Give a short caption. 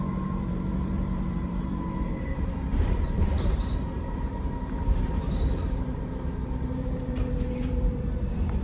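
Dennis Trident double-decker bus heard from inside the saloon while running: a steady engine and drivetrain drone with a higher whine.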